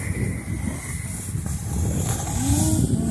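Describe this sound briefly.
Wind buffeting a phone's microphone in gusts, a low, uneven rumble.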